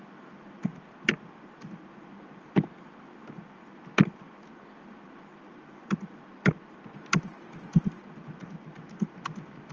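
Typing on a computer keyboard: irregular keystrokes, a few louder than the rest, with short pauses between runs of keys.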